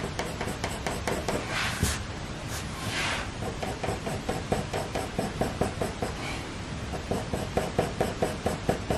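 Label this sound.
coloured pencil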